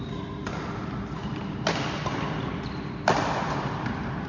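Badminton doubles rally: rackets strike the shuttlecock with sharp, echoing cracks, two loud hits coming about a second and a half apart. Between the hits, shoes squeak briefly on the wooden court floor.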